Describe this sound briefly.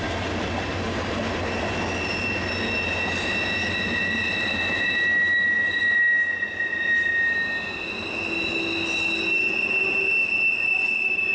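Long freight train's cars rolling past, steel wheels squealing against the rails.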